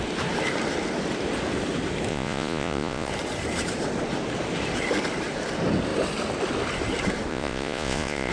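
Ocean wash surging and breaking against a rock ledge, with wind buffeting the microphone. A few short knocks come about halfway through.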